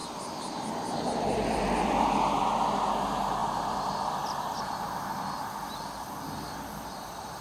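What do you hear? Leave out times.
Summer insects chirping in quick repeated pulses over a steady high buzz.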